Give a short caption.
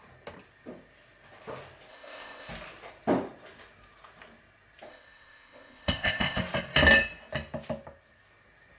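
A wooden spoon stirring a stew in a stainless steel pot, knocking against the pot's side and rim.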